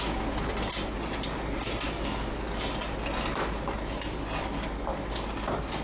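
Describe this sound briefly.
Hand-crank metal flour sifter being turned in fits and starts.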